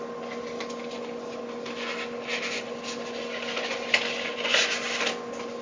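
Card and paper packaging rustling and rubbing in the hands, with short crinkles about two and a half seconds in and again between four and five and a half seconds in, over a steady electrical hum.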